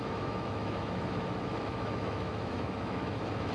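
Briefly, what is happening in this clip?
Diesel locomotive running at speed, heard from inside its cab as a steady drone of engine and rolling noise with a faint constant whine.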